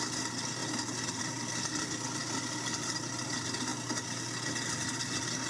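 Kitchen sink garbage disposal running steadily with tap water pouring into the drain, a steady motor hum under a rushing hiss.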